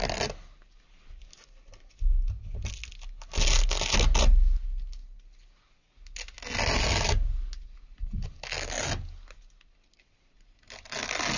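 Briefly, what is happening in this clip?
Hook-and-loop (Velcro) cable ties being ripped off a table one after another.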